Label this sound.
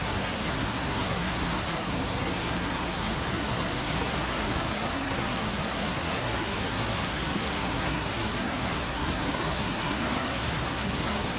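water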